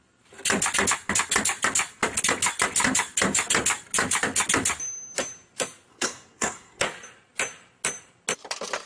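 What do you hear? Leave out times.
Hammer blows on wood: a fast run of strikes.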